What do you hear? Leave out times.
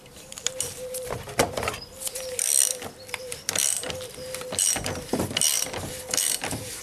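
Hand ratchet with a large 32 mm socket clicking in short spells as it screws the plastic oil filter housing cap back down.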